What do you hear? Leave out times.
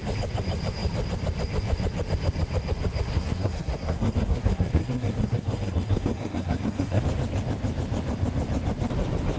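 Sea Hawk helicopter running on a ship's flight deck: a steady high turbine whine.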